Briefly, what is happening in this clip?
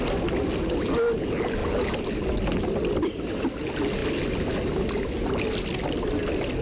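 Kayak moving on a canal: a steady, muffled rush of water and paddling.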